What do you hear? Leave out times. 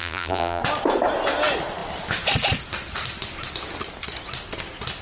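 Airsoft rifle shots.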